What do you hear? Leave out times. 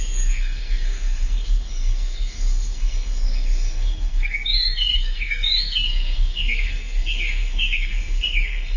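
Small birds chirping in short, high calls that come in quick runs, over a steady low hum.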